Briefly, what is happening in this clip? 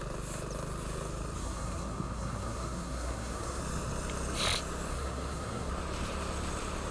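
Small step-through motorcycle riding at a steady road speed: its engine running evenly under a constant rush of wind and road noise.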